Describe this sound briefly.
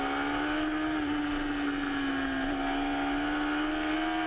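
Suzuki GSX-R sportbike's inline-four engine at speed on track, heard from onboard.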